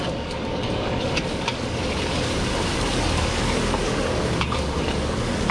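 An egg frying in hot oil in a wok, a steady sizzle over the rush of the gas wok burner. The metal ladle gives a few light clicks against the wok as it stirs.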